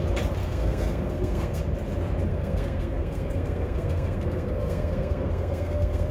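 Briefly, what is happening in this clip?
A train running at speed, heard from inside the driver's cab: a steady low rumble with a constant hum over it.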